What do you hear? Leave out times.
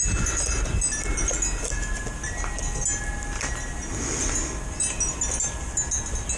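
Scattered light clicks and knocks of hand work on a fuel-vent hose and its spring clip, with a few short, faint ringing notes in the background.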